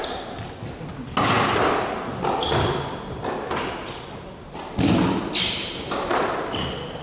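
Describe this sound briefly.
Squash rally.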